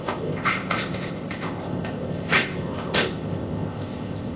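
Metal spoon scraping and knocking inside a steel mixer-grinder jar while scooping out thick ground masala paste: a few short clinks and scrapes, the sharpest about two and a half seconds in, over a steady low hum.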